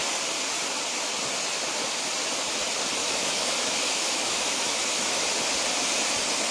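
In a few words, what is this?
firework fountain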